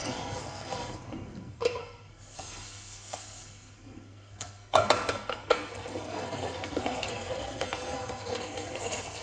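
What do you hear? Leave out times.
Meat grinder mincing raw meat: an uneven churning, squelching noise as the meat is forced through the screw and cutting plate, broken by a few sharp plastic knocks.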